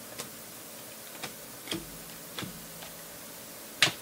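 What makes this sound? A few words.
trading cards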